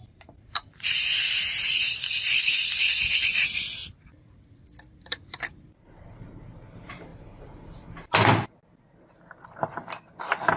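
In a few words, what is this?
belt grinder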